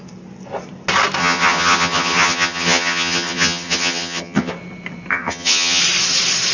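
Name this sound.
cooking spray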